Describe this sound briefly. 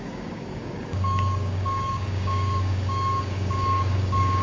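A construction vehicle backing up.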